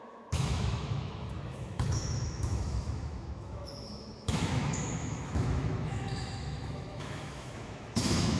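Volleyball being struck during a rally in a gymnasium: five sharp slaps about one to three seconds apart, each ringing on in the hall's long echo.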